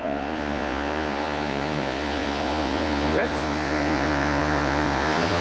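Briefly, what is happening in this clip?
Makita four-battery cordless lawn mower's electric blade motor starting up and running with a steady hum.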